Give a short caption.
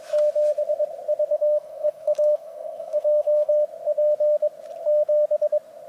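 Morse code (CW) from an Icom IC-705 ham transceiver: a single steady beep keyed on and off in dots and dashes, over band hiss heard through a narrow CW filter. A few brief rushes of broad noise come and go under it.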